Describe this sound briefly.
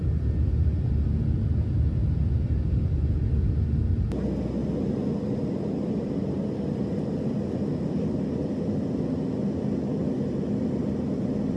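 Airliner cabin noise during the takeoff roll: a loud, heavy low rumble of the engines.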